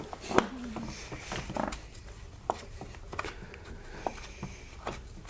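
Irregular metallic clicks and taps of a wrench backing out the starter motor's last lower mounting bolt, with two sharper knocks about a second apart at the start.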